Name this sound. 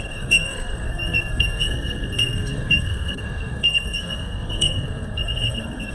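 insects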